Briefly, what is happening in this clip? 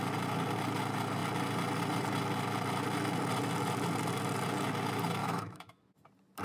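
Benchtop drill press motor running steadily in two long stretches, with a short break between them, while holes are bored in a pine board.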